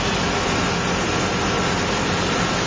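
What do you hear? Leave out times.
Diesel farm machinery engine running steadily under load.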